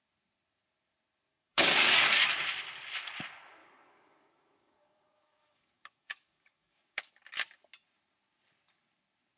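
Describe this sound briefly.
A single shot from a .338 Edge rifle firing a 300-grain Sierra MatchKing.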